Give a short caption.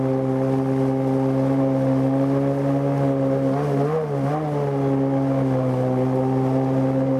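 Tohatsu M50D2S two-stroke outboard with a water-jet drive running steadily at high revs, driving an inflatable boat upstream.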